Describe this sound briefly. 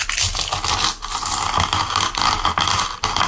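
Wooden rolling pin rolled back and forth over dried red chilies and Sichuan peppercorns on a wooden chopping board, crushing them with a steady crunching and crackling full of small clicks, starting a moment in after a brief silence.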